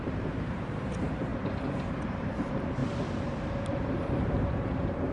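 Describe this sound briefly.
Steady low vehicle rumble growing louder.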